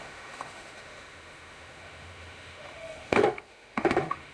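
Shredded cabbage being tipped from a plastic bowl into a metal cooking pot, with two loud knocks of bowl and pot near the end.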